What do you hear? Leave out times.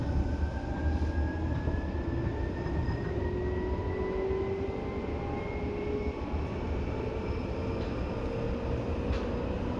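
Seibu 2000 series electric train heard from inside the car.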